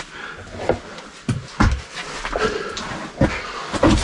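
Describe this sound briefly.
Irregular knocks and scrapes of a caver's gloved hands, body and gear against rock while crawling through a tight passage.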